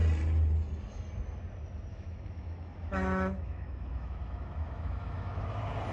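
Big-rig semi trucks passing in a convoy, a deep engine rumble fading after about a second. One short truck horn blast sounds about halfway through, over steady traffic noise.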